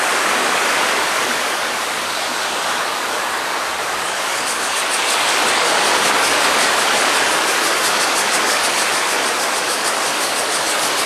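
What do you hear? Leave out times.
Sea surf washing against a concrete breakwater.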